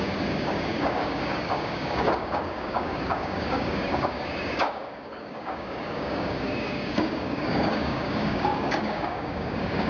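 Liebherr 974 demolition excavator's jaw attachment tearing and crushing the steel plate of an old oil tank: continuous grinding and creaking of metal with frequent sharp clanks. Brief lull about five seconds in, with a short high metal squeal soon after.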